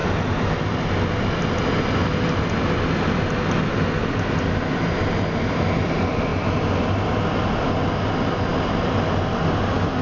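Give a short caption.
Steady cockpit noise of a Cessna Citation 501 business jet in cruise flight: an even rush of airflow and engine noise from its twin Pratt & Whitney Canada JT15D turbofans, with a few steady hums and a faint high whine running through it.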